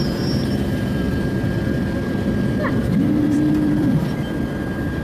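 Automatic cotton candy vending machine running as it spins the sugar: a steady mechanical whirr with a thin high whine over it. About two and a half seconds in, a motor tone rises, holds for about a second and drops away.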